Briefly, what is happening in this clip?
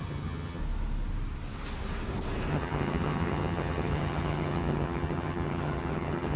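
Heavy truck driving downhill: engine running under road and tyre noise.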